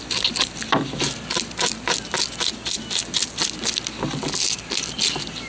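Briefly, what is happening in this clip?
Bluegill being scaled with a spoon on a plastic cutting board.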